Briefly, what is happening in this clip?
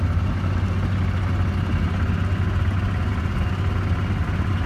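A large engine idling steadily, a low, even drone with no change in speed.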